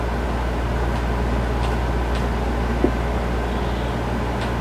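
Steady low hum and hiss of background noise, with a small click about three seconds in.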